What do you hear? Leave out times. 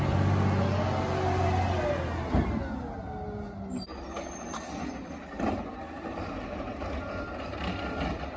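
Peterbilt 520 rear-loader garbage truck with a McNeilus ZR body, its engine running loud and heavy, revving up and back down in pitch.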